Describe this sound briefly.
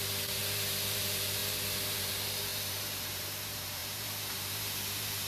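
Air hissing through a pond filter's airline valves and diffusers over the steady hum of the air pump.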